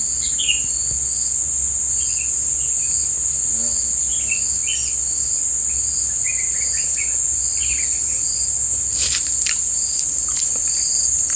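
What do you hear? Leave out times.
Insects droning steadily at a high pitch.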